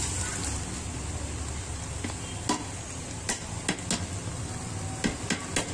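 Cooked rice tipped from a plastic colander into a steel pot, a soft sliding hiss of grains, followed from about two and a half seconds in by about eight sharp knocks on the pot, irregularly spaced, as the last rice is shaken out.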